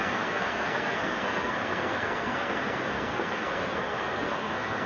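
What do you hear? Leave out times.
Shallow river water rushing steadily as it spills over a low concrete weir and runs over a pebble bed.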